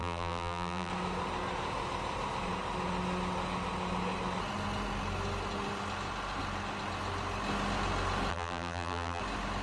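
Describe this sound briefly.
Diesel engines of mobile cranes running steadily as they lift a railway passenger car, their pitch shifting now and then.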